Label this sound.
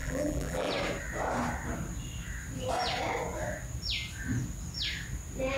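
bird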